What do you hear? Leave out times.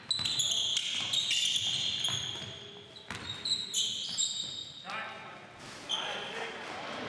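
Live basketball game sound: the ball bouncing on a hardwood gym floor, with players' voices calling out indistinctly, echoing in a large gymnasium.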